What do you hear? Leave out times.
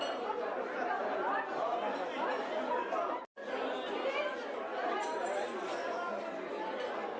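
Crowd chatter: many people talking at once in a large hall, a dense, indistinct babble of voices.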